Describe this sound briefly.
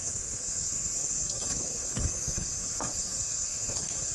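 Sparse, faint clicks of a computer keyboard and mouse, about a dozen scattered irregularly, over a steady high-pitched hiss.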